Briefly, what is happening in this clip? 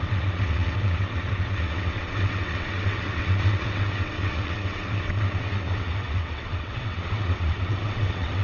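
Go-kart engine running continuously as the kart laps the track, heard from an onboard camera, with a steady rushing noise alongside it.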